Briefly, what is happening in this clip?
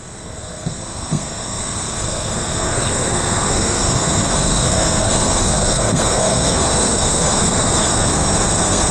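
Steady high drone of insects.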